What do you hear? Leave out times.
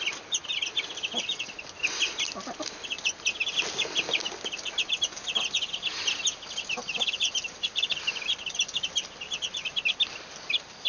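Two-and-a-half-week-old chicks peeping constantly in quick, high cheeps.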